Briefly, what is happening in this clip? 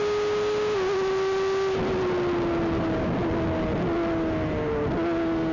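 Onboard sound of an F1000 formula car's 1000cc motorcycle engine at full throttle.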